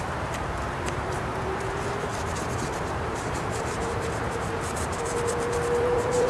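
Paintbrush strokes rubbing and scratching on a painting's glossy surface, a series of small soft scrapes. Behind them is a steady low outdoor rumble and a faint hum that slowly rises in pitch from about a second in.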